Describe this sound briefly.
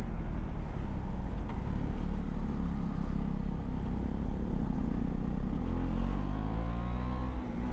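KTM Duke 390's single-cylinder engine running through an aftermarket Akrapovič exhaust, heard from the rider's seat while riding at speed. Its pitch rises and falls as the throttle opens and closes.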